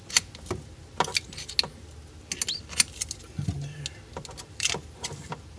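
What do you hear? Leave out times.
Brass compression fittings clicking and clinking as the nut of a supply hose is threaded by hand onto a brass tee adapter.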